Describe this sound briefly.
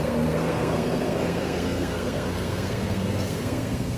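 Diesel intercity coach buses driving through a bend one after another, their engines running close by with tyre noise on the road.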